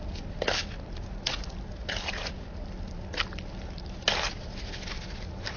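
Hand trowel mixing cement, sand and water in a plastic basin: irregular scrapes and wet crunching strokes as the blade stirs the lumpy mix, over a steady low hum.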